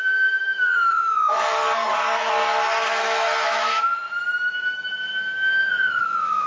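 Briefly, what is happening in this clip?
Fire engine siren wailing, each cycle rising quickly, holding.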